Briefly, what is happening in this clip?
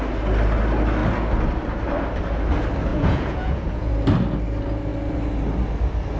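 Liebherr LH50 scrap material handler running beside a scrap steel pile, with scrap metal clanking and scraping.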